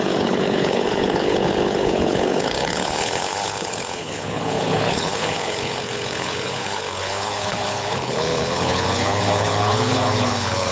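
Chainsaw engine running, its pitch rising and falling as it revs up and down; a single sharp knock about seven seconds in.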